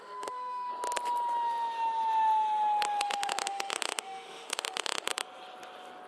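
Machete blade cutting and shaving a small piece of wood in short bursts of quick strokes, over a steady high whine that slowly slides lower in pitch. Both cut off suddenly near the end.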